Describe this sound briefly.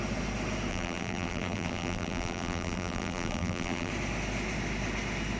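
Boat's engine running with a steady, unbroken drone.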